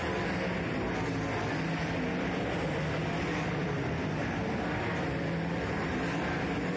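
Speedway sprint cars' methanol-fuelled V8 engines running hard around the dirt oval, the engine note rising and falling as the cars go through the turns and down the straights. Loud and continuous throughout.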